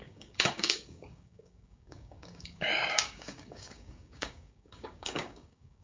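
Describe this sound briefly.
Thin plastic water bottle crackling in the hand during a drink.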